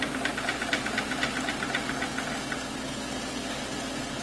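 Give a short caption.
Small homemade two-cylinder double-acting steam engine running fast with a rapid, even beat, belt-driving a small DC motor as a generator under a light electrical load that makes it work a little harder.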